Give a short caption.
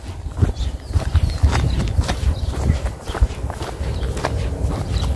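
Footsteps of a person walking on pavement: a steady run of light clicks over a low rumble.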